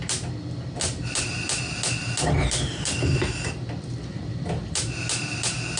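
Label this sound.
knife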